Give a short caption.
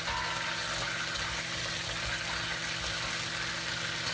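Blue crabs sizzling in hot oil in a carbon-steel wok: a steady frying hiss, with a few light clicks of a metal spatula as the crabs are turned. A steady low hum runs underneath.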